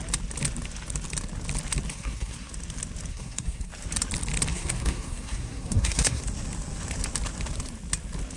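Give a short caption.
Mountain bike rolling over dry dirt and gravel singletrack, heard from a handlebar-mounted camera: tyres crunching and crackling over loose stones, the bike and camera mount rattling with many sharp clicks, over a steady low rumble.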